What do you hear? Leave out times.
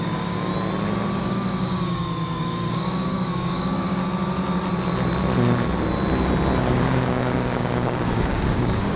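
Electric motors and propellers of a GAUI 330X-S quadcopter in flight, heard from a camera mounted on the airframe: a steady whine whose pitch wavers slightly as the throttle changes, over a low drone.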